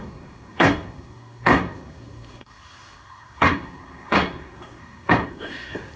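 Sharp hammer knocks on a Caterpillar Sixty engine's water manifold, tapping it sideways to shift it into alignment with the cylinders. Six blows at uneven intervals, a pause of about two seconds after the third, each ringing briefly.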